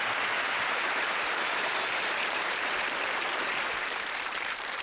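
Audience applauding, the applause slowly fading away toward the end.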